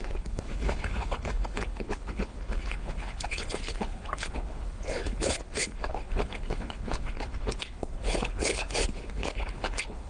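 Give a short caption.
A person chewing and biting food close to the microphone, with crunches and wet mouth sounds at irregular intervals. The food is vegetables and noodle strips taken from a spicy red broth.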